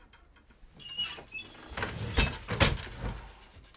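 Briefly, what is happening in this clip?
Wooden floor loom weaving twill by hand.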